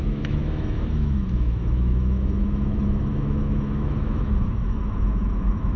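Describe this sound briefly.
A car driving, with a steady low rumble of engine and road noise.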